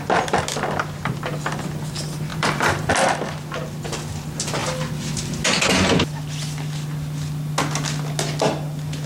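A door being opened and shut: latch clicks and knocks in a small room, loudest about five and a half seconds in, over a steady low hum.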